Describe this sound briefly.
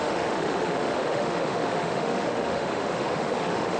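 Steady, loud industrial background noise of a large hangar, an even rushing hum with no breaks or distinct knocks, such as ventilation and machinery running while a shuttle main engine is installed.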